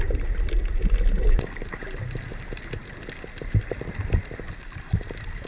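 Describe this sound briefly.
Underwater sound picked up by a camera in a waterproof housing.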